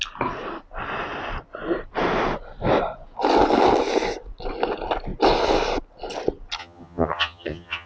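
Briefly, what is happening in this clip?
A person slurping instant noodles.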